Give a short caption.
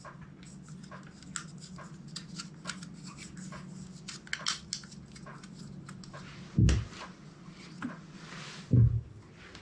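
Hands working small metal fittings at a generator's propane regulator: light clicks and scratchy rustling.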